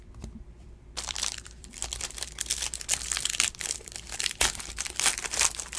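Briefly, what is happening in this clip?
Clear plastic trading-card pack wrapper being torn open and crinkled in the hands.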